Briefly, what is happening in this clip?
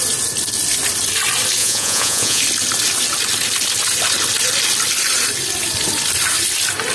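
A thin stream of water splashing onto a soaked plush toy and wet stone floor, with hands pressing and scrubbing the soapy fabric.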